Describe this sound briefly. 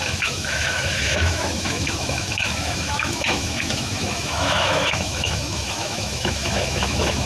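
Close-up chewing of a mouthful of rice eaten by hand, with many short wet clicks and smacks from the mouth.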